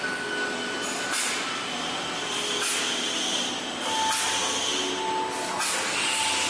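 Plastic bag-making machinery running in a factory, a steady mechanical noise with a hissing stroke that repeats about every one and a half seconds as the machine cycles.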